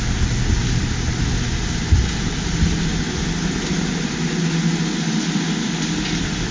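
Low rumbling handling noise from a handheld camera being carried while walking, with a few soft thumps, the strongest about two seconds in.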